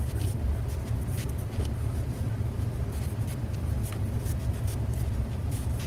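Graphite pencil scratching on paper in many short, irregular strokes, faint, as depth lines are drawn, over a low steady hum.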